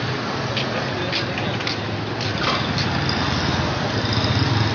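Steady street noise: a low engine hum of traffic, with a few sharp clicks in the first few seconds.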